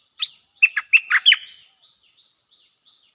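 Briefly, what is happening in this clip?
Bulbuls calling in three short, loud bouts of quick chattering notes.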